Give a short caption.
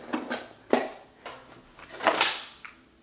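A cardboard kit box being opened and unpacked: a string of knocks and rustles as the box is handled and small plastic bags and a stack of wooden parts sheets are set on a table.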